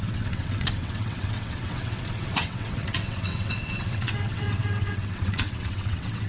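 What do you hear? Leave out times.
Antique engine running steadily with a low hum.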